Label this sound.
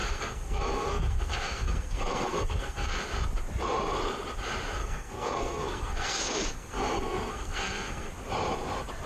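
breathing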